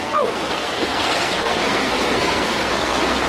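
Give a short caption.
Creek water rushing steadily, a strong current flowing past.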